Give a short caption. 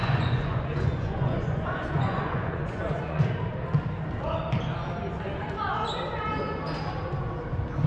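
Players' voices calling out and echoing around a large gym, with scattered footfalls and sharp thuds on the hardwood court as they run.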